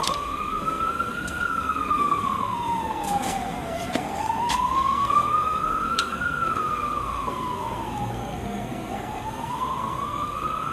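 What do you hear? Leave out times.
Emergency vehicle siren wailing.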